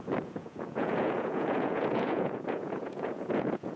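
Wind gusting across the microphone and rustling grass and pine branches, loud and steady from about a second in until just before the end.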